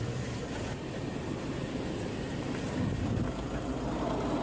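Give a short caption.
Passenger van engine running with road noise, heard from inside the vehicle.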